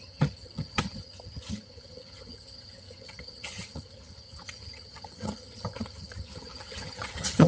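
Scattered knocks and rustles of a plastic backpack sprayer being handled and swung up onto the back, with two heavier thumps close together near the end, the loudest sounds.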